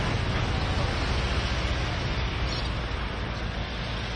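Outboard motor of a small speedboat running as the boat pulls away, a steady rushing noise with a low rumble and churning water.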